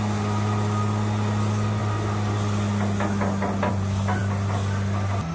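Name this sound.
mine truck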